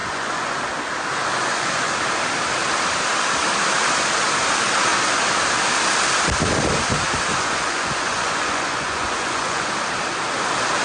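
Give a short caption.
Heavy wind-driven rain pouring down onto a concrete driveway, a loud, steady hiss.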